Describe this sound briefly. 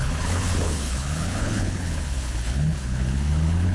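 Off-road 4x4 engine revving, its pitch rising and falling several times.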